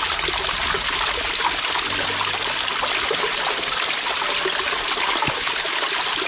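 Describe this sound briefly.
Water trickling and burbling steadily in a small forest stream.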